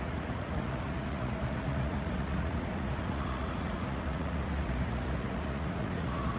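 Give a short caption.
Steady low rumble of background noise with a faint constant hum, no distinct events.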